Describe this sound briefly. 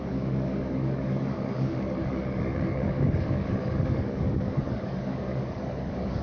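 Steady hum of an aircraft's engines as the plane taxis slowly before take-off, a constant low drone with noise over it and no change in pitch.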